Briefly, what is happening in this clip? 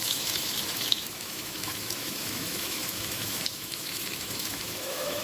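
Pepper appams (fermented rice-and-lentil batter) frying in hot oil in an appam pan: a steady sizzle of bubbling oil with fine crackling.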